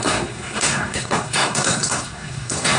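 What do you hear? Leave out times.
Metal ladle clinking against the side of a metal pot of soup as it is stirred: about a dozen sharp, irregular clinks.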